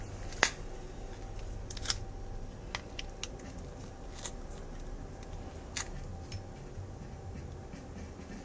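Scattered sharp clicks and taps of small handheld phone-repair tools, the loudest about half a second in, over a steady low hum.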